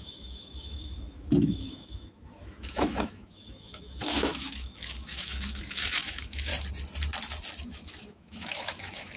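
A sharp knock about one and a half seconds in, then a plastic bag rustling and crinkling as it is handled, with a short break near the end.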